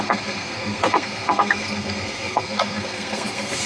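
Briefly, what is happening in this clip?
HO-scale model rotary coal dumper, driven by a model locomotive mechanism, starting to turn a hopper car over: a quiet mechanical running sound with scattered clicks and ticks.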